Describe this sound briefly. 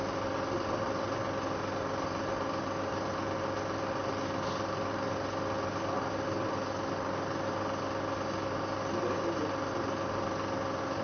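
16 mm film projector running, a constant mechanical hum with several steady tones that does not change.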